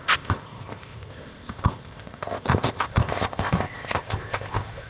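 Basketball bouncing on a court amid players' footsteps: a run of sharp, irregular thuds, several to a second in the middle of the stretch.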